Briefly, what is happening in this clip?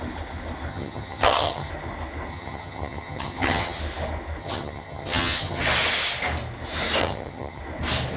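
Vintage Heidelberg platen letterpress running, printing its first sheets in colour.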